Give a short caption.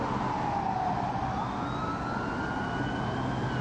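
Fire engine and ambulance sirens wailing in slow rising and falling sweeps over the rumble of the trucks' engines.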